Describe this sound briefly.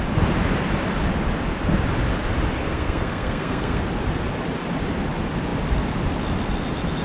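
Line paying out from a spinning reel on a beach rod as a fishing drone carries the bait out.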